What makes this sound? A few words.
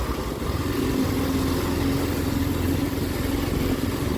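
motorcycle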